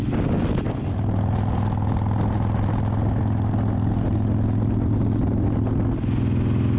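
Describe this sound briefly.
Harley-Davidson V-twin motorcycle engine running while riding along a road.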